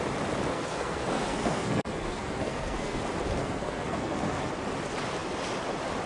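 Sea surf washing steadily against a rocky shore, an even rushing wash of waves.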